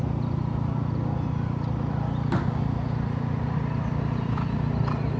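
Steady low rumble of outdoor background noise, with one sharp click about two and a half seconds in and a few fainter knocks near the end.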